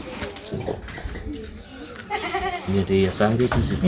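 A farm animal calling, a wavering pitched cry heard several times in the second half.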